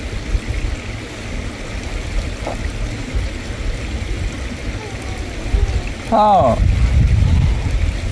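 Uneven low rumble of outdoor background noise, with one short falling voice sound about two-thirds of the way through.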